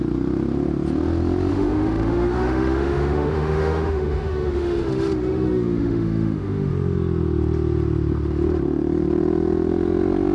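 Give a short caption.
Bajaj Pulsar NS200 single-cylinder motorcycle engine, heard from the rider's seat, revving up and easing off again and again as the bike accelerates through the gears and rolls off.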